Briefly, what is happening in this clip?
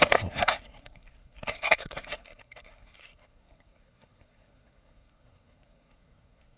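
Two bursts of close, noisy sloshing and scraping as a camera is pushed through shallow water over sand toward a crab.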